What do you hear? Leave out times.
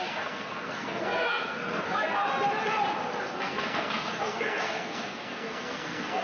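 Ice hockey game sounds in a rink: voices of players and spectators talking and calling out throughout, with scattered sharp clacks of sticks and the puck against the boards.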